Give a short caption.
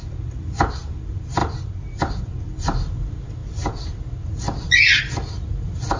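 Knife mincing a garlic clove on a wooden cutting board.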